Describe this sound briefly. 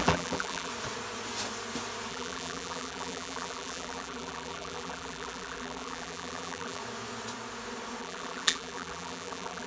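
Honeybees of an exposed colony buzzing steadily in an even hum. A few knocks break it.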